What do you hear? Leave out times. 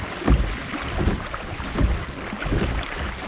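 A kayak being propelled through water with a steady stroke.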